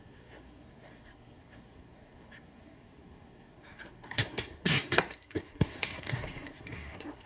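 A pen writing on a sticky note, with faint ticks of the tip, then from about four seconds in a run of loud, irregular rustling and clicking from paper and books being handled.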